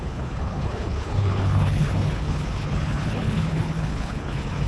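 Road traffic, with a motor vehicle's engine running close by and growing louder about one and a half seconds in.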